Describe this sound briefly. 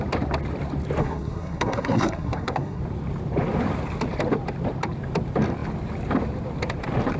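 Wooden Venetian rowing boat under way in choppy water: water slapping and splashing against the bow, with sharp knocks and splashes.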